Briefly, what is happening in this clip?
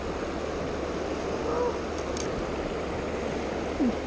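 Steady rushing of flowing river water around a wading angler.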